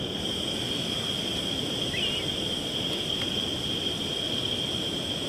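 Gas hissing steadily from a backpacking canister stove's burner, its valve just opened and the gas not yet lit. The hiss starts at the very beginning with a steady high tone in it.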